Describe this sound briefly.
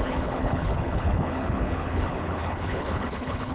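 Sprinter diesel multiple unit pulling into a station on curved track.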